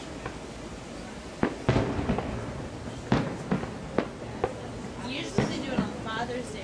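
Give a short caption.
Fireworks display: aerial shells bursting in a dozen or so sharp, irregularly spaced bangs, some in quick pairs.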